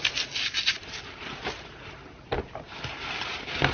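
A small brush scrubbing a wet sterling silver charm bracelet in quick, rhythmic strokes for about the first second. Near the end come two soft knocks and paper towel rustling as the bracelet is wiped.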